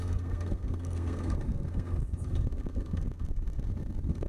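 Boat's outboard motor running steadily under way, a constant low hum, with wind buffeting the microphone.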